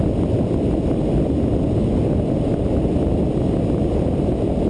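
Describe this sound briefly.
Follow car driving downhill with wind rushing over its outside-mounted camera microphone: a loud, steady low rumble of wind buffeting, tyre and engine noise.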